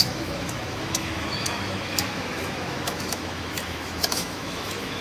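Metal spoon clicking lightly against a plastic bowl of shaved ice, a scattering of short clicks over a steady low background hum.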